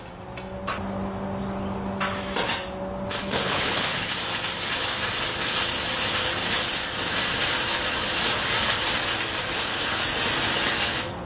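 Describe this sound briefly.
MIG welding arc crackling on steel square tubing.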